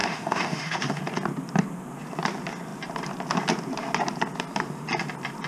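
Clear plastic parts bags and bubble wrap crinkling and rustling as they are handled, with many small irregular clicks and crackles.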